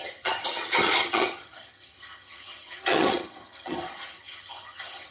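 Rustling and clattering handling noise, then a sharp knock about three seconds in, followed by a smaller knock.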